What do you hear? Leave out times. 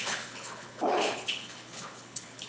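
Two dogs wrestling and fighting.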